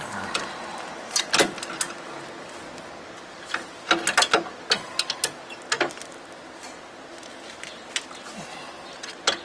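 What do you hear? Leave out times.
Metal hand tools clicking and clinking at a rear brake caliper and hub.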